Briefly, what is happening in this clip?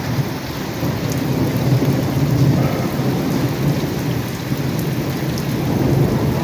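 Heavy rain pouring onto a flooded asphalt road, a dense steady hiss of drops splashing into standing water. Under it, a low rumble of rolling thunder swells and fades.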